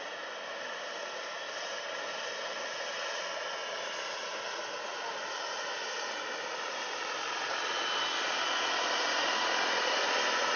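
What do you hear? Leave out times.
Turbine engine of a large radio-controlled EC-120 B Colibri scale model helicopter in flight, whining with a high steady tone over rotor noise.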